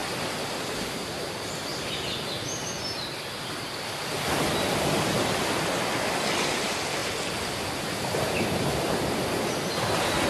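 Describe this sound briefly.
Ocean surf.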